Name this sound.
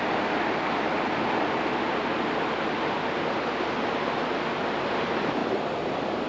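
river water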